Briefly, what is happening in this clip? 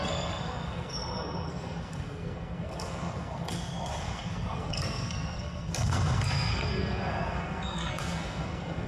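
Badminton rally: repeated sharp cracks of rackets striking the shuttlecock, with sneakers squeaking on the wooden court floor, all echoing in a large hall.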